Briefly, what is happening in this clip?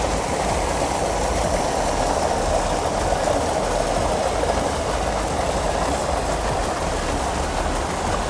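Waterfall.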